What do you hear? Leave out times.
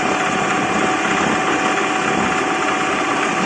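CoreXY 3D printer printing at very high speed and acceleration: stepper motors and belts buzzing and rattling continuously as the toolhead darts back and forth, over a steady fan tone, with a few short louder spikes.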